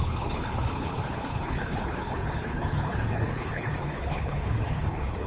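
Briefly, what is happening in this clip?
Electric motor and propeller of an FMS J-3 Cub RC model airplane droning steadily in flight over a low rumble.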